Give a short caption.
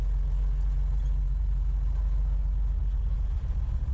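Truck on the move: a steady low engine and road rumble.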